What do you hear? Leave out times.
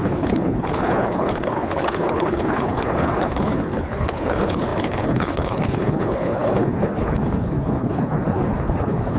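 Steady wind buffeting and road rumble picked up by an action camera mounted on a moving bicycle, with scattered clicks and rattles from the bike and mount over the road surface.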